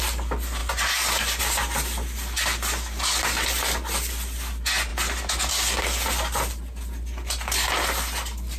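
Pages of a hardcover book being turned and flipped by hand: a quick run of paper rustles and riffles that stops near the end.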